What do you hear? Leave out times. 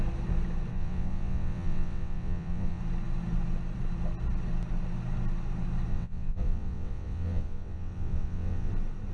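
Yamaha F115 four-stroke outboard running steadily at speed under way, mixed with rushing wind and water. The engine is running like new.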